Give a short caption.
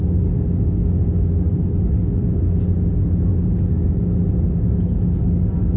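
Steady cabin noise of an Airbus A320-214 in flight, heard from inside the cabin: an even drone of engines and airflow with a constant low hum and a few steady tones that do not change in pitch.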